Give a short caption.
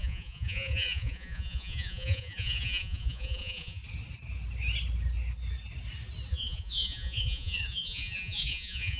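Several songbirds singing together in a morning chorus.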